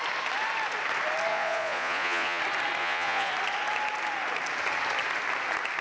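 Audience applauding steadily in a gymnasium, with a few short high calls or whoops over the clapping.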